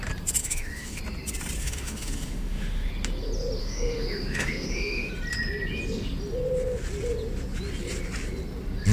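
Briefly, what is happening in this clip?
Small metal parts being wiped with a paper towel: rustling and crinkling with a few sharp clicks, while birds chirp in the background.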